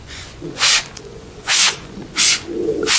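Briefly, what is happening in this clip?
Hand pump spray bottle misting liquid onto tent fabric.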